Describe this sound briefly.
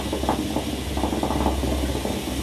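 Hookah drawn on through its hose.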